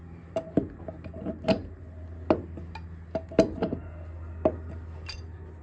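Lug wrench clinking and knocking on the wheel nuts of a tractor's steel front rim as the nuts are run on and tightened: about a dozen irregular sharp metal clinks over a low steady hum.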